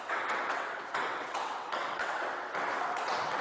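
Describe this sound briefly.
Table tennis rally.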